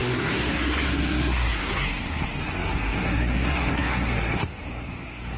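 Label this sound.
SUV engine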